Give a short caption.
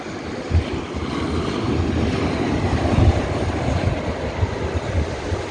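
Wind rumbling on the microphone over the steady wash of surf.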